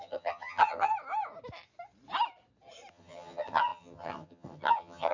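Puppy barking: a quick run of high yips about half a second in, then single barks about once a second.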